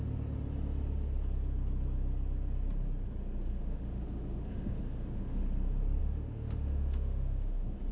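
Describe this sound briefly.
Van engine and tyres heard from inside the cab while rolling slowly over a dirt lot: a steady low rumble.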